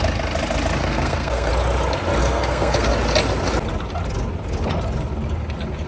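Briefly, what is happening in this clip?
Mahindra tractor diesel engines running steadily.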